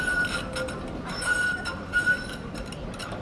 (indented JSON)
{
  "title": "Poznan, Jerzyce district, near Theater Bridge - trams and protesters",
  "date": "2012-11-15 17:54:00",
  "description": "sounds of passing trams, people going in all directions and a few words protesting against price increase of public transportation tickets",
  "latitude": "52.41",
  "longitude": "16.91",
  "altitude": "78",
  "timezone": "Europe/Warsaw"
}